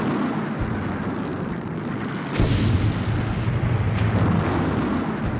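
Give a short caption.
Battle sounds: a continuous rumble of explosions, with scattered sharp cracks and booms.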